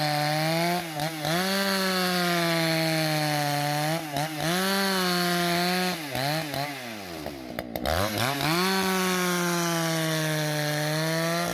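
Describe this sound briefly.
Husqvarna 281 XP two-stroke chainsaw ripping lengthwise through a log at high revs.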